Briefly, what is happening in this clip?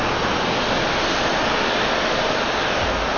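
Boeing 787-9 Dreamliner rolling out on the runway after landing, spoilers up: a steady rush of jet engine and airframe noise.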